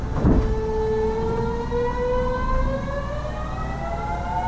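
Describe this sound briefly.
Kyoto Subway Series 50 train's Mitsubishi GTO-VVVF traction inverter whining as the train accelerates: several tones climbing together steadily in pitch over a low running rumble.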